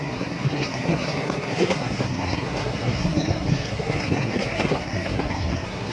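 Wind buffeting the microphone over small waves washing against a rocky shore. A few faint high chirps come through about halfway through.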